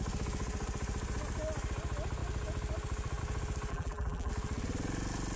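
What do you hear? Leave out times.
Trials motorcycle engine running.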